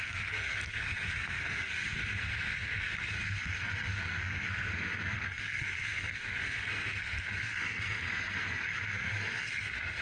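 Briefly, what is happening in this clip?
Steady scraping hiss of a sled sliding over packed snow, with a low rumble of wind on the camera.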